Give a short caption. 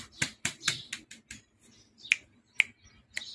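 Young puppies whining in short high-pitched squeaks.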